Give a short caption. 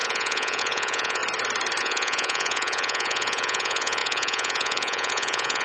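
A steady mechanical running noise with a fast, even rattle, like a machine or engine idling.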